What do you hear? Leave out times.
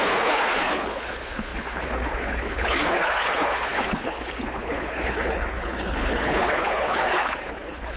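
Surf.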